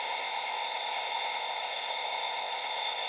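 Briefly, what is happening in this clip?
Model railway DCC sound decoder playing the steady hissing whine of the GT3 gas turbine locomotive through a small 20x20x7mm speaker, with the model standing still so the turbine is running at idle.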